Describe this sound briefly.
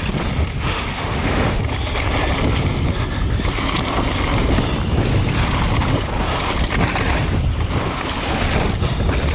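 Wind rushing over an action camera's microphone during a fast downhill mountain bike descent, with the tyres rolling over dirt and gravel and the bike rattling and knocking over bumps.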